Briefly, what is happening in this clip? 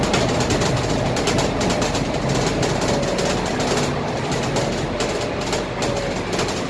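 Cabin noise of a Scania K320IA city bus under way: engine and road rumble with steady rattling of interior fittings, fading gradually as the bus slows for traffic ahead.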